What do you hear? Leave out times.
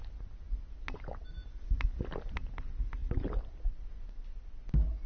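A man gulping a drink from a metal chalice: a run of quick swallows with small clicks.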